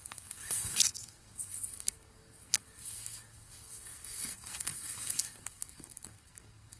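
Rustling and crackling in grass, moss and dry leaf litter as someone moves through it, with a few sharp snaps of twigs. The loudest snap comes about half a second in.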